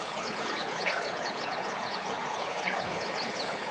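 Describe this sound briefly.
Outdoor ambience.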